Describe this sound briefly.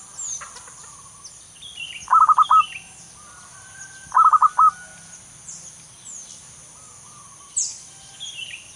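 Zebra dove singing.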